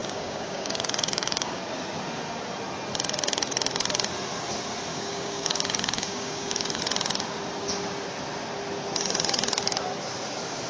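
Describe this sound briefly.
400 W laser welder spot-welding an aluminium channel-letter seam.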